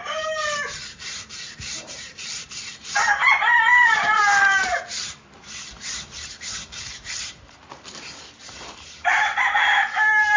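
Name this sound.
rooster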